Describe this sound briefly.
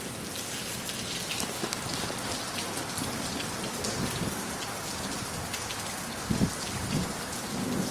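Heavy rain falling steadily, with a few sharp ticks of drops.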